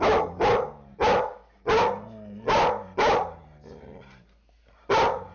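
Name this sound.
dog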